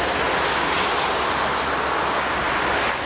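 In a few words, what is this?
rushing noise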